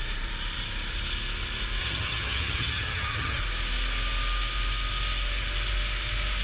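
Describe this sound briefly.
Racing go-kart engine heard onboard, its pitch rising and falling as the kart accelerates and slows for corners, over a steady hiss.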